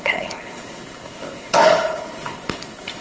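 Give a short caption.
Soft sounds of a utensil mixing food in a glass bowl.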